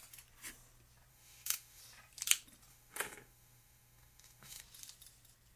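Trading cards and their plastic sleeves or packaging being handled: a handful of short, sharp scrapes, the loudest three around the middle.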